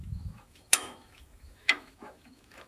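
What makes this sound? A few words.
sawmill crank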